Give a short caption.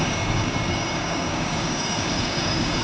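The Airbus A380-800's four jet engines on a landing approach.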